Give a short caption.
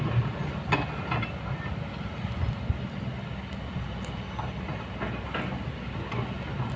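Kobelco excavator's diesel engine running steadily, with several sharp knocks and clacks of stone and steel as the machine works the rocks.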